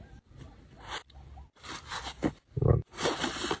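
Mostly near silence, with faint, brief rustles and scrapes of hands handling a leather sandal sole and its leather tie, starting about a second in and coming more often near the end.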